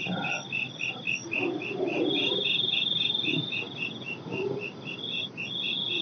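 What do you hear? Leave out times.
Night insects, crickets, calling together.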